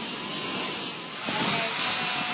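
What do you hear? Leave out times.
Angle grinder grinding steel in several bursts with short pauses between them, its motor whining under load.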